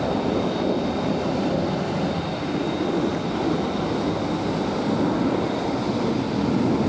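Airbus A380 taxiing, its four Engine Alliance GP7200 turbofans running at taxi power: a steady rush of jet noise with a faint thin high whine.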